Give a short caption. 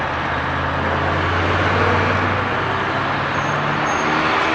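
Siemens-Duewag U2 light rail train running along its track, mixed with passing road traffic.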